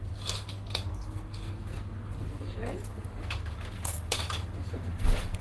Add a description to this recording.
morgens in der bäckerei, tütenrascheln, bestellungen, wechselgeld, soundmap nrw - social ambiences - sound in public spaces - in & outdoor nearfield recordings